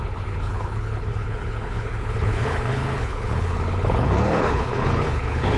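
Triumph Tiger 1200 Rally's 1160cc three-cylinder engine running while the bike is ridden off-road. About four seconds in, the engine note briefly rises as the throttle is opened, then settles.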